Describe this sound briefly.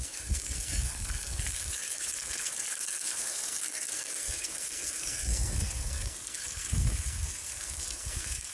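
Garden hose spray nozzle spraying water steadily onto a camper's compartment door and its seal in a leak test, the water splattering off the panel and pattering into a plastic tub below.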